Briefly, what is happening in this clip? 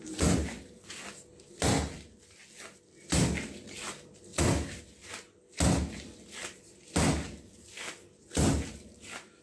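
Bread dough being kneaded by hand on a countertop.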